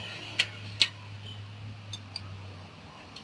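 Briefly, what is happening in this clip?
Sharp metallic clicks and light clinks of hands and a screwdriver working on a Toyota Starlet EP80's rear drum brake parts.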